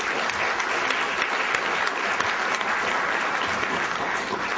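Audience applause that starts almost at once, holds steady, and dies away near the end.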